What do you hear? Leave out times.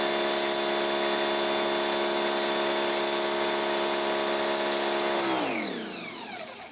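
Pressure washer pump motor running steadily, with the hiss of spray through a foam cannon as foaming wash goes onto the vehicle.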